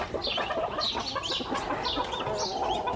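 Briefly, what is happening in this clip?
Newly hatched turkey poults peeping, many short high calls in quick succession, with the turkey hen clucking among them.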